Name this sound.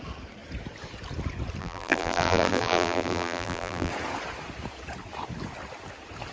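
water splashing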